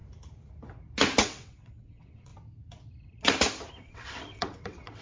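Nail gun firing two shots into plywood, each a sharp double crack, about a second in and again about three and a half seconds in, with a lighter click between handling noises.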